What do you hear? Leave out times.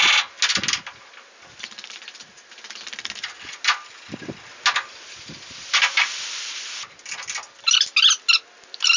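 Metal front suspension parts being handled and fitted by hand: an adjustable upper control arm, bolts and a coilover clink, knock and scrape in irregular short bursts.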